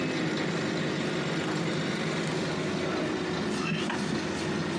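A bus engine idles steadily while the bus stands still, heard as a low, even drone from inside the passenger cabin. A couple of brief, sharp clicks come about four seconds in.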